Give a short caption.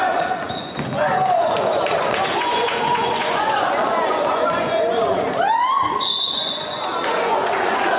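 A basketball being dribbled on a hardwood gym floor during play, with the voices of players and spectators calling out, all echoing in a large gymnasium.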